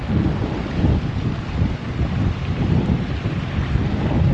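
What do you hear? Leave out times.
Wind buffeting the camera's microphone outdoors: an uneven, gusting rumble that rises and falls throughout.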